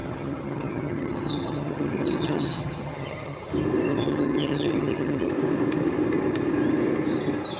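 Long, steady blows into the fire base of a Kelly Kettle wood-burning kettle to fan the kindling into flame. One blow runs for about three seconds, then a second, louder one starts a little under four seconds in after a short breath. Small birds chirp over it.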